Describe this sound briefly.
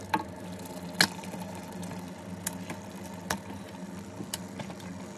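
Raw meat chunks being stirred with a wooden spatula in a large metal pot of hot spiced oil: a steady sizzle with scattered clicks and knocks of the spatula against the pot.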